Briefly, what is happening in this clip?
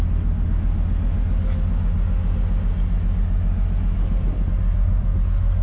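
Deep, steady rumble of marine diesel engines from the harbour tugs working the ship in to its berth.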